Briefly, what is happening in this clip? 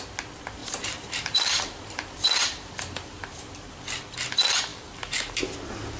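Hairdressing scissors cutting wet hair: five crisp snips with a brief metallic ring, and fainter clicks of the blades and comb between them.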